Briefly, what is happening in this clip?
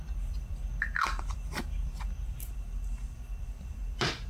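Small plastic bottles, caps and a nail brush being handled and set down on a wooden table.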